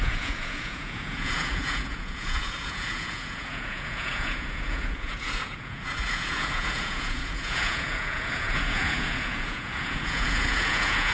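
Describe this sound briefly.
Wind rushing over an action camera's microphone and edges scraping and hissing across hard, icy snow during a fast downhill run.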